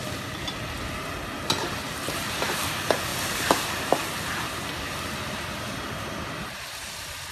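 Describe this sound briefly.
Corn kernels and carrot sizzling in a wok over a high gas flame while the sauce boils down.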